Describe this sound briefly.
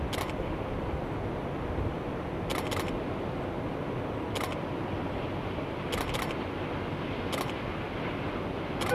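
Camera shutters clicking several times over a steady hiss.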